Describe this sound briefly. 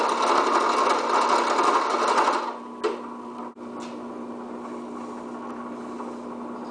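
Benchtop drill press running, its motor humming steadily while a step drill bit cuts into a flat metal piece in three spells of loud cutting. Between the spells only the motor runs, with a few sharp knocks.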